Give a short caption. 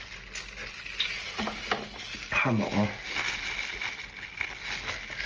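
Plastic crinkling and paper rustling as a gloved hand handles a paper takeaway box and plastic wrapping, with many small crackles and clicks.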